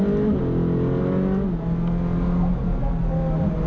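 McLaren 720S twin-turbo V8 accelerating hard through the gears, heard from inside the cabin: the engine note climbs, drops at an upshift about half a second in and again near two seconds, then climbs again.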